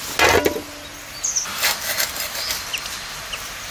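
A large metal tray is struck, making one sharp clatter about half a second in and ringing briefly after it. A few fainter knocks and scrapes follow about two seconds in.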